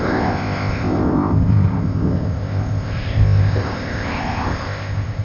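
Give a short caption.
Pickup truck engine revving in surges.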